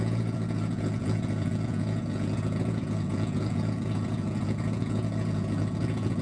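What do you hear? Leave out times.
Nissan Skyline R32 GT-R's RB26DETT twin-turbo straight-six engine.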